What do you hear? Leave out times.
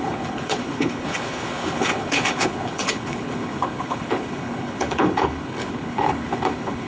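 Irregular small clicks and light knocks of tools and plastic parts being handled on a workbench.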